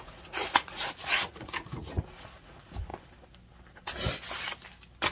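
Soft, scattered rustles and a few light taps from cross-stitch pattern sheets and packaging being handled, with a near-silent stretch partway through.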